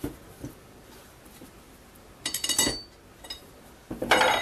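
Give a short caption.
Metal parts of a rotary hammer's nose piece clinking and clattering against each other and a steel workbench as they are handled.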